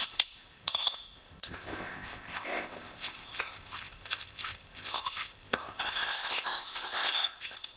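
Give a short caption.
Spoon and ceramic dishes clinking sharply again and again, each clink ringing briefly.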